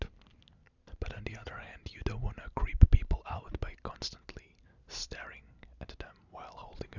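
A man whispering very close into a microphone, the words indistinct, with mouth clicks between them and a breath pop on the microphone about halfway through.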